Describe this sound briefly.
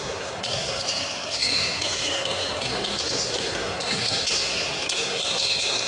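Basketball play on a hardwood court: sneakers squeaking again and again in short high-pitched squeals, with a few sharp ball bounces over a low murmur of voices.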